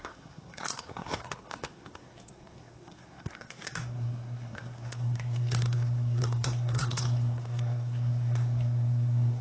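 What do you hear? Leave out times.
Cats crunching and chewing their food: irregular sharp crunches, some in quick clusters.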